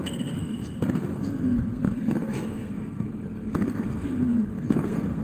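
Tennis rally on a hard court: sharp racket-on-ball strikes about every second or so, with a player grunting on every other shot, over a steady background hum of arena noise.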